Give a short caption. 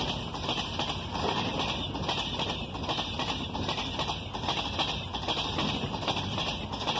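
Express train's LHB passenger coaches passing close at speed, their wheels clattering in a repeated rhythm over the rails under a steady rushing noise.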